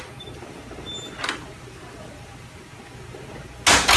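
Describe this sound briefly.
A door in use: a few light clicks.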